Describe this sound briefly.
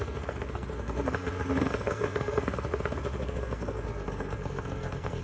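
1991 Yamaha 50 hp two-stroke outboard, its rebuilt carburettors linked and synced, idling steadily on a garden-hose water supply.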